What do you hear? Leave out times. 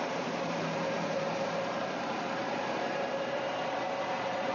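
New Holland tractor's diesel engine running steadily, driving a PTO-powered wheat thresher that is running and blowing out chaff. The two make one continuous drone.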